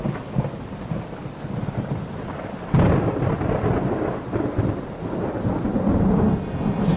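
Steady rain with rolls of thunder: one rumble right at the start and a louder one about two and a half seconds in.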